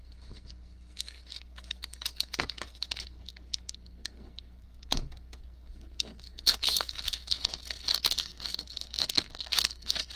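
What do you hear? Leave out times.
Plastic wrapper of an Upper Deck Trilogy card pack crinkling and tearing as it is picked open by hand, the tough wrapper shredding rather than tearing cleanly. Scattered crackles.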